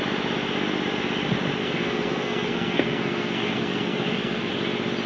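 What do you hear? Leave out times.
Steady drone of a car driving, engine and road noise together, with a few light knocks.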